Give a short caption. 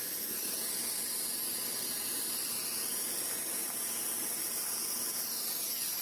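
Propane weed-burner torch burning with a steady hiss of gas and flame, its tone wavering slowly.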